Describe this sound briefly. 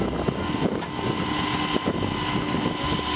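Heavy rotator tow truck's engine running steadily, with a steady whine held over it.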